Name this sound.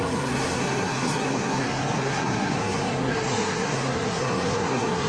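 machinery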